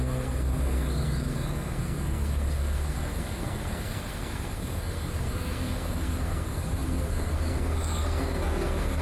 Gongliao, New Taipei City - Traffic noise